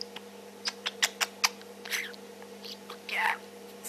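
Budgerigar chattering softly to herself: a quick run of clicks about a second in, then short squeaky warbling chirps, the longest near the end, over a steady low hum.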